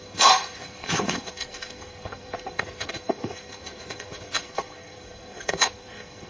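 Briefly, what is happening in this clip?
Engine valves being slid into the guides of a VAZ-2111 8-valve cast aluminium cylinder head and dropped onto their lapped seats, giving scattered metallic clicks and clinks with quiet gaps between.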